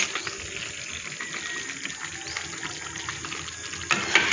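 Pork afritada in tomato sauce simmering with a steady bubbling crackle in a frying pan, stirred with a slotted spatula; a louder burst of stirring and scraping comes near the end.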